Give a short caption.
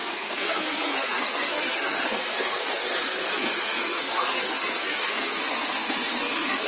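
Steady rush of a waterfall and the fast stream below it, a loud, even hiss of falling and tumbling water.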